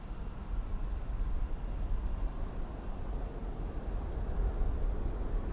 Løkeneshalvøya, 1392 Vettre, Norway, a meadow
26 August 2013